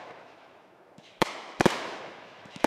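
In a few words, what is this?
fireworks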